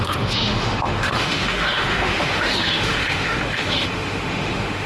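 Small birds chirping on and off over the gentle lapping and trickle of pool water, with one sharp click about a second in.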